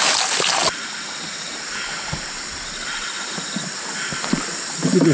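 Rainforest insects making a steady high-pitched drone. In the first second a louder rush of running water is heard, which cuts off abruptly, and near the end there is a short vocal sound.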